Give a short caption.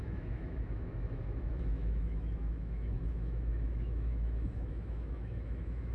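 Road noise inside a moving car.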